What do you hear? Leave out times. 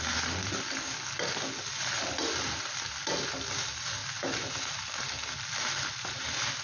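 Rice frying in a wok over a gas burner: steady sizzling, with a spatula scraping and knocking against the pan as the rice is stirred.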